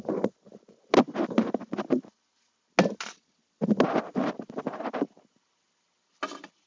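Handling noise of a microphone being set down, with hands scraping and knocking things about on a wooden workbench, in several uneven bursts with short gaps.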